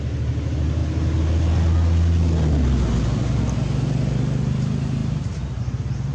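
An engine running steadily with a low hum, its pitch changing about two and a half seconds in.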